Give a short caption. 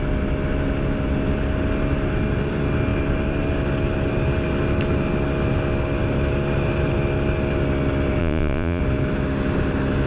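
1952 BSA Bantam's two-stroke single-cylinder engine running at a steady cruising speed, with the rush of headwind over the handlebar-mounted microphone.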